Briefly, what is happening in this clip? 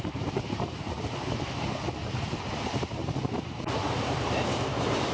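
Tour boat's engine running with a steady low drone under the rush of wind and water.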